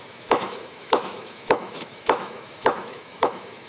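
Sugar palm (aren) flower stalk being struck in a steady rhythm, seven sharp knocks a little under two a second. This is the first beating of the stalk, done to bring on the flow of sap (nira) for tapping.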